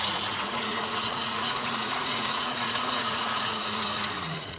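An e-bike's 250-watt motor and chain drive spinning at full throttle with a loud, steady whirr. The motor is working as a generator, putting out about 14 amps. The pitch drops and the whirr stops about four and a half seconds in as the wheel is let run down.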